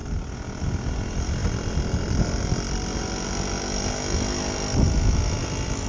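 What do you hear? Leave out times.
1969 Solex 3800 moped's 49.9 cc two-stroke engine running under way, with wind rumbling on the microphone.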